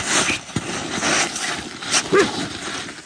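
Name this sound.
dog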